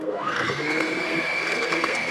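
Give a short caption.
Brother electric sewing machine's motor running the bobbin winder under the foot pedal. It gives a short spurt.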